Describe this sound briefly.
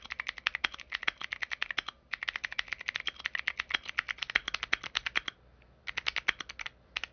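Mechanical keyboard with Otemu dustproof blue click-jacket switches being typed on fast.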